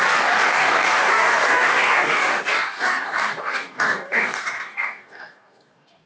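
Audience applause: a dense burst of clapping for nearly three seconds that thins to scattered claps and dies out about four and a half seconds in.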